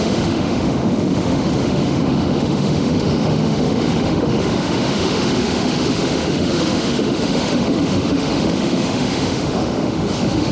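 Freight train boxcars rolling past on the rails: a steady rumble of steel wheels on track.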